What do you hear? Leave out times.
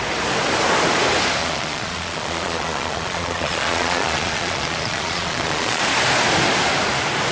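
Small surf breaking and washing up a sandy beach.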